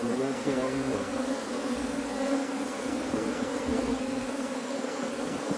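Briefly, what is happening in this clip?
Honeybees (Apis mellifera) buzzing in large numbers around an opened hive, a steady hum with no let-up. A few short, sharp knocks stand out over it.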